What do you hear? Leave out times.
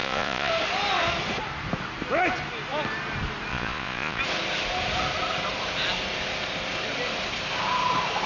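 Footballers' distant shouts and chatter across a training pitch.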